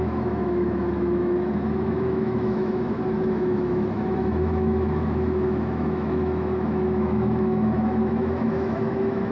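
2007 Zamboni 552 ice resurfacer running steadily as it drives across the ice, a constant machine drone with a whine held on one pitch.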